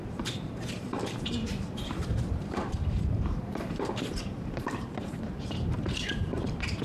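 Tennis rally on an outdoor hard court: a sharp pop of the ball off the rackets and its bounce on the court, about once a second, the players' footsteps faint between the shots.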